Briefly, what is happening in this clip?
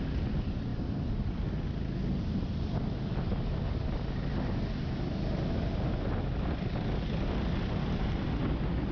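Go-kart engine running under way, heard from onboard the kart, with a steady hiss of wind and spray on the wet track.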